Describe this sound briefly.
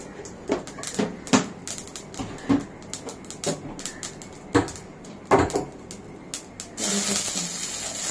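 Mustard seeds spluttering in hot oil for a tempering: irregular sharp pops and cracks.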